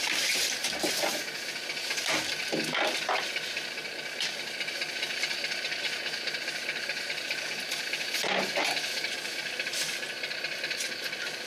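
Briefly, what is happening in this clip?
Irregular metallic clinks and rattles over the steady hum of a boat engine.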